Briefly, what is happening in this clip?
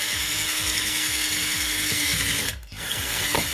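Cordless power drill boring holes in a car stereo's casing panel.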